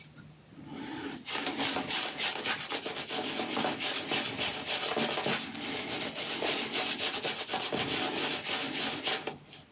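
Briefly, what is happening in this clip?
A 28 mm Apshave Cashmere shaving brush is being worked over lather on the face, making a wet, bristly rubbing and swishing. It runs in long stretches broken by a few short pauses.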